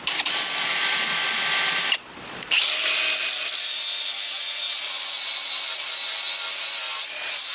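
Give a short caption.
A power drill bores a plug-weld hole through a steel tube axle.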